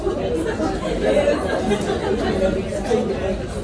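Background chatter: many women talking at once in a room, overlapping voices with no single clear speaker.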